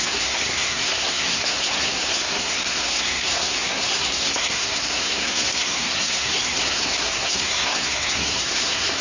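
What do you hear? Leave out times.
Heavy rain falling steadily: an even, dense hiss of countless drops with no let-up.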